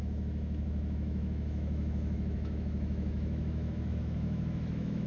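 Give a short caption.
Tour boat's engine running steadily with a deep, even hum.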